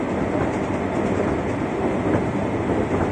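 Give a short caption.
Interior of an SNCF X73500 diesel railcar running along the line.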